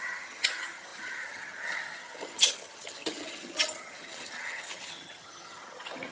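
Wet chewing and mouth smacking of a person eating rice mixed with dal by hand, with a few sharp wet clicks, the loudest about two and a half seconds in.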